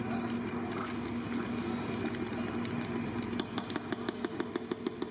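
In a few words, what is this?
squeeze bottle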